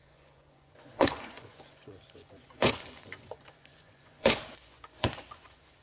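An axe chopping into wood: five sharp, unevenly spaced blows.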